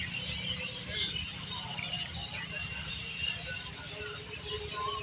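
Outdoor evening ambience over wet fields: many faint, scattered bird chirps and calls over a steady low rumble and a thin, steady high-pitched hum.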